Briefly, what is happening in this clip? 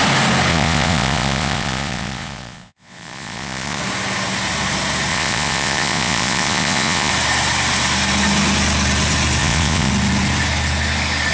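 1974 Buick LeSabre's 455 cubic-inch V8 running, heard close at the tailpipes.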